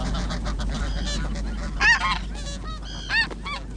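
Geese honking: a series of short, repeated honks from several birds, two of them louder, midway and again later on.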